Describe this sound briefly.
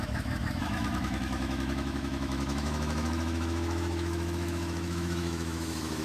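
2006 Honda Pilot's 3.5-litre J35 V6 running under load as the SUV is driven, its revs rising and falling in several long swells with brief drops in between.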